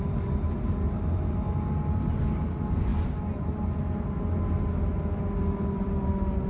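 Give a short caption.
Scania K280UB city bus under way, heard from inside the passenger cabin.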